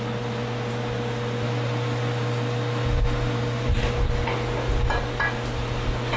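Steady hum of a kitchen fan or ventilation unit, with a few short knocks and clicks of kitchen work starting about halfway through.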